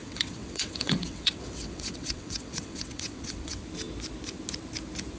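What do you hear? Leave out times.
Small plastic items being handled over a glass tray: faint ticks and taps throughout.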